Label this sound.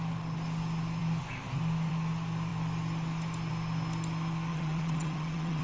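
computer mouse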